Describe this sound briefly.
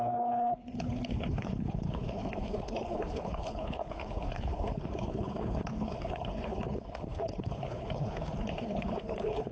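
Underwater water noise picked up by a submerged camera: a steady, bubbly gurgling.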